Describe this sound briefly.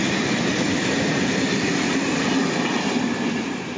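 A freight train of covered sliding-wall H wagons, hauled by an FS E652 electric locomotive, runs through the station on the near track.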